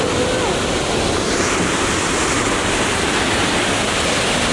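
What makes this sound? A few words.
waterfall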